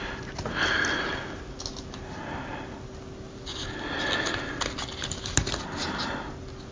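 Small plastic clicks and taps as Flow Hive frame cell pieces are fitted and pressed together by hand, with a sharper click about five seconds in. Close breathing between the clicks.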